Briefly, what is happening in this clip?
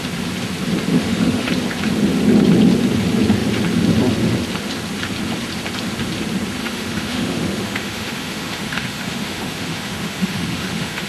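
A roll of thunder over steady rain.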